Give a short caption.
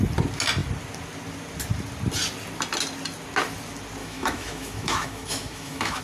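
A spatula stirring and tossing chicken and vegetables in a wok.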